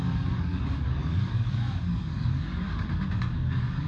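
Several demolition derby cars' V8 engines running hard together, a loud, steady engine din.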